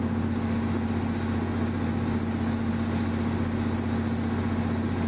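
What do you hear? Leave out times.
A boat's engine running steadily at constant speed, heard from on board while under way: an even, unchanging low hum.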